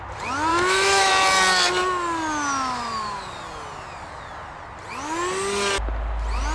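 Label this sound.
electric planer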